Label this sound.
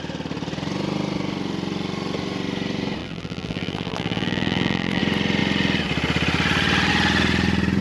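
motorcycle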